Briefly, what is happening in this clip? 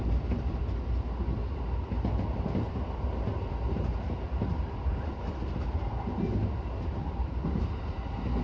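E231 series electric commuter train running along the track, heard from inside the driver's cab.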